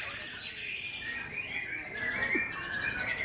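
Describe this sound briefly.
White-rumped shamas (murai batu) singing in a contest class, a dense, unbroken stream of quick overlapping chirps and whistled phrases.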